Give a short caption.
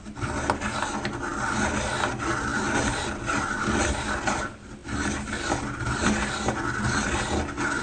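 1970s Soviet hand-cranked pencil sharpener shaving a pencil as its crank is turned, a steady scraping grind of the cutter on wood and graphite.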